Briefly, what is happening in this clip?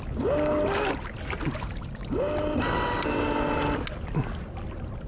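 Homemade electric outboard's brushless motor driving its water pump, whining up in pitch, holding and winding back down in three short throttle bursts.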